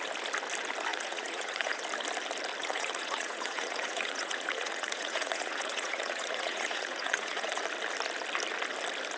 Champsecret, France - Chemin vers la rivière
We were two on this take, We wanted to make one take from the road through the forest path to get to the river.
France métropolitaine, France, 18 March 2021